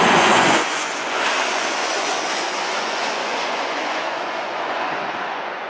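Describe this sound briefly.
Boeing 737 jetliners on final approach passing low overhead, their CFM56 turbofan engines building to a loud peak and fading.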